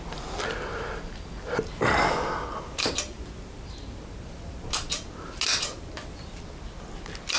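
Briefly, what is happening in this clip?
Bonsai pruning scissors snipping twigs off a Chinese elm.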